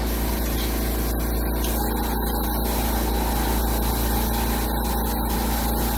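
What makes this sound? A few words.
air compressor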